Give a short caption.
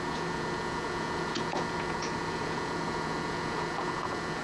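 Surface noise of a spinning 33⅓ rpm vinyl record with the stylus in the silent grooves near the label.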